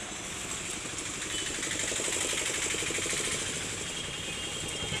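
Street traffic with a small vehicle engine puttering close by, loudest from about one to three seconds in.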